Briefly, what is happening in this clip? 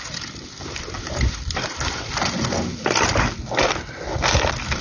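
Irregular crackling and rustling of a bundle of dry brushwood being tied with rope and shifted about on stony gravel.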